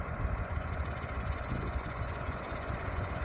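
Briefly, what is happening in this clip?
Crane truck's diesel engine idling steadily, driving the truck-mounted crane's hydraulics while it holds a suspended load.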